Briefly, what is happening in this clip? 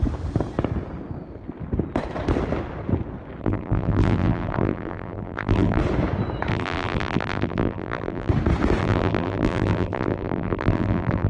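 Fireworks going off: a dense, irregular run of sharp bangs and pops, with bursts of crackling every so often.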